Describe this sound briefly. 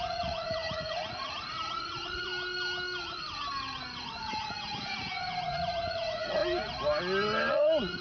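Emergency-vehicle wail siren sounding continuously. Each cycle rises quickly, holds.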